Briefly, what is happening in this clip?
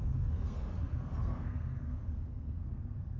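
Car driving along, heard from inside the cabin: a steady low rumble of engine and road noise.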